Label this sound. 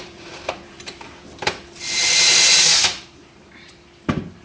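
drill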